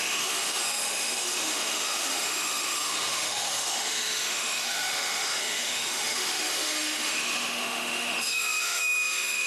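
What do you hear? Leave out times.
Cordless drill/driver driving screws in many short bursts, assembling a wooden drawer and fitting its metal drawer slides.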